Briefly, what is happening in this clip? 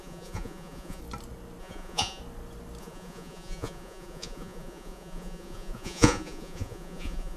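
A metal measuring spoon and silicone spatula scraping and knocking against a stainless steel mixing bowl as solid coconut oil is scraped into melted chocolate and stirred. Small scattered clicks.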